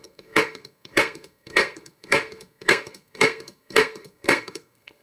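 Spring-loaded automatic pin punch firing repeatedly: nine sharp snaps, about two a second, each with a brief metallic ring, as it knocks a metal pin out of a plastic toy joint.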